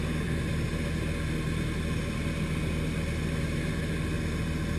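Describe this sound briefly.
Turner T40 light aircraft's piston engine and propeller running steadily at one constant pitch in cruise flight, heard from inside the cockpit.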